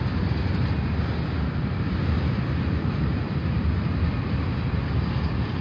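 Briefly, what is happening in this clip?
Container freight train rolling past on a far track, a steady rumble of wagons on the rails.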